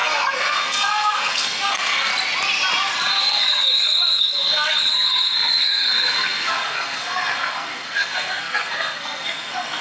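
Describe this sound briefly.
Youth basketball game in a large indoor gym: a basketball dribbling on the court amid spectators and players talking and calling out, with short sneaker squeaks on the sport-court floor now and then.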